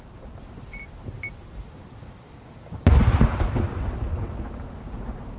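Distant aerial firework shell bursting about three seconds in: a sudden boom followed by a long rumbling echo that slowly dies away.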